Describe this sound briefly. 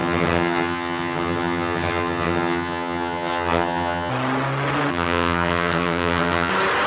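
Gran turismo sports car engine accelerating under load.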